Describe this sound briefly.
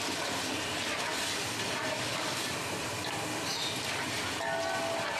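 Chicken pieces sizzling in hot oil in a large aluminium pot, stirred with a spoon that scrapes and knocks against the pot now and then over a steady frying hiss.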